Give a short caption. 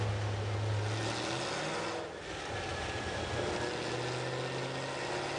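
Corvette LS1 V8 in a G2X roadster running on a chassis dyno: the exhaust note climbs in pitch in several steps.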